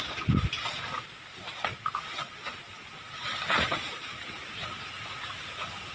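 Rustling steps through tall grass with a single low thump about half a second in, then a cluster of wooden knocks and scraping around three and a half seconds in as a heavy log is laid down against other logs.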